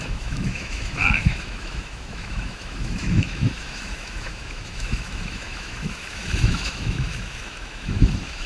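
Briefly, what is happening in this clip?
Choppy sea water sloshing and slapping against a sea kayak's hull, with irregular low thumps, and wind on the microphone.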